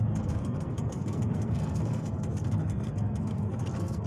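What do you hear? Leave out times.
MAN diesel truck's engine running steadily while driving, heard from inside the cab with road noise.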